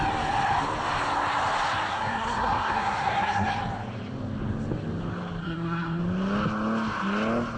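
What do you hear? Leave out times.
Two drift cars sliding in tandem: engines revving up and down with tyre squeal and skidding noise, and a long steady tyre squeal in the later part.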